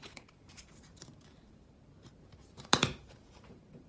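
Pokémon trading cards being handled and sorted on a table: light clicks and rustles, then one sharp snap about three seconds in.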